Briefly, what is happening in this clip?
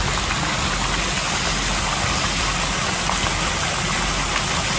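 Fountain jets in a lake splashing onto the water: a steady hiss of falling spray, with a low rumble underneath.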